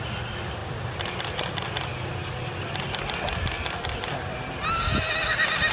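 A horse whinnying: one long, wavering call that starts near the end, over faint background with a few light clicks earlier on.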